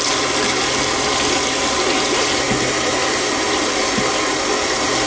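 Water running steadily from a garden hose into shallow water, splashing around the mouth of a manatee drinking from it, a constant rush with a low steady hum underneath.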